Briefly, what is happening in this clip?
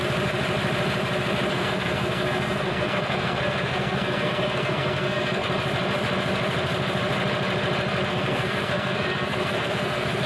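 Ryu small petrol engine idling steadily, with its carburettor reset to the standard setting.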